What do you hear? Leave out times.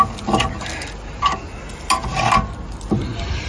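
Metal clicks and knocks of a screwdriver levering the rear brake caliper of a Skoda Octavia off its brake pads, at irregular intervals.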